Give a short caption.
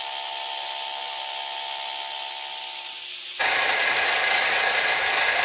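Grizzly mini mill running with a flycutter held in a 3D-printed PLA MT3 collet, a steady machine hum.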